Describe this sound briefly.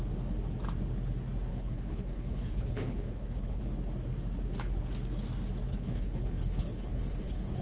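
A steady low motor hum runs throughout, with a few short metallic clinks as the steel grate is set over hot charcoal in a small charcoal grill.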